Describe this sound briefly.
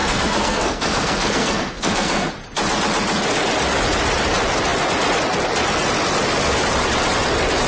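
Machine-gun fire in long, almost unbroken bursts.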